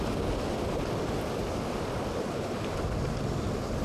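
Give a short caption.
Triple outboard engines of a center-console boat running steadily, with wind buffeting the microphone and waves breaking.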